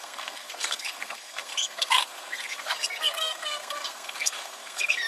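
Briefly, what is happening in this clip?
Small waves patting against the wooden jetty.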